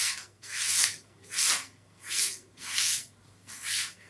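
Chalkboard eraser wiped in quick strokes across a blackboard, a hissing rub about seven times, roughly one stroke every 0.7 seconds.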